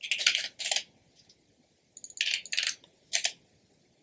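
Typing on a computer keyboard: a quick run of keystrokes, a pause of about a second, a second run, then one last key press near the end.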